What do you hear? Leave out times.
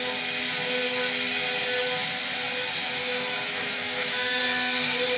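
CNC router spindle running at speed with a steady high-pitched whine while its bit carves into wood, the rougher noise of the cutter rising and falling as it moves through the cut.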